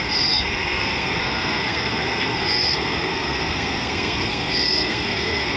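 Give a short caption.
A steady high-pitched chorus of small calling creatures.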